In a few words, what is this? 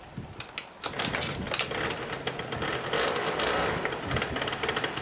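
scooter engine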